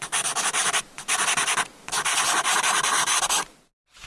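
Crumpled paper rustling and crinkling as a sheet is unfolded, in three stretches with brief breaks, stopping just before the end.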